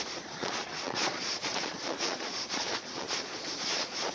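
Handling noise on the camera's microphone: something rubbing over it, giving an irregular crackling, scraping rustle.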